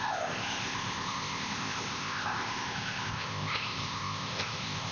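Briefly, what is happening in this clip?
Steady machinery hum and noise filling a workshop.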